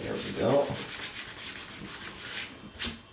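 Fingers rubbing hinge tape down onto the foam tail surfaces, a scratchy hiss of rapid, closely spaced strokes that ends with a couple of sharper swipes near the end.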